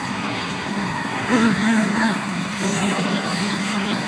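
A puppy gives one short low growl, a wavering sound under a second long about one and a half seconds in, while tugging at a loose fabric trouser leg.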